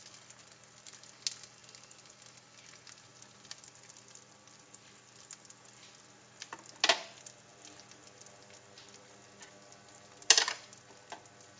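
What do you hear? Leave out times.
Rice paper topped with egg and sausage frying in oil in a nonstick pan over turned-down heat: a steady low sizzle with fine crackling.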